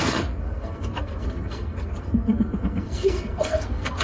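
Plastic plug adapters and cables being handled and set into a plastic cable storage box: soft clicks and rustles, with one louder knock just after the start.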